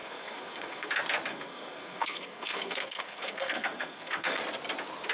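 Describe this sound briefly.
A domestic pigeon pecking at mung beans and ground corn in a plastic feeder cup and on a wooden ledge: irregular sharp clicks and taps of its beak on seed and plastic. A steady high-pitched buzz runs underneath.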